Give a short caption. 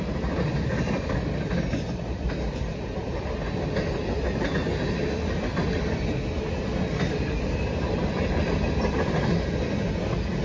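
Freight train's boxcars and flatcars rolling past: steel wheels running on the rails in a loud, steady noise, with a few clicks from the wheels.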